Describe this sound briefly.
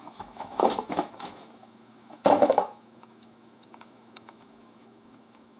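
Handling noises: rustling and light knocks.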